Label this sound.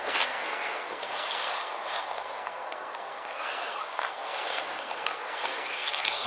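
footsteps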